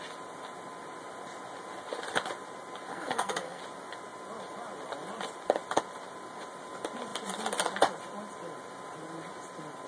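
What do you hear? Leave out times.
A cat chewing and tearing at paper: soft, irregular crinkling and clicking, with a handful of louder tears scattered through.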